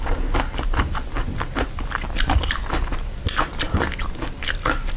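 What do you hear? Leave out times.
Close-miked biting and crunching through the hard blue chocolate shell of a frozen bar on a stick, with chewing between bites. Many sharp, irregular cracking bites follow one another.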